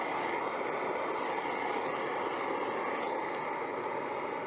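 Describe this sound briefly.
Gas forge burner running with a steady rushing noise while a steel knife blade heats in the chamber for hardening.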